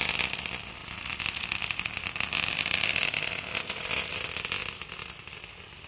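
Distant roar of an Atlas V rocket's RD-180 first-stage engine climbing away, a rough crackling rumble that swells at the start and fades slightly toward the end.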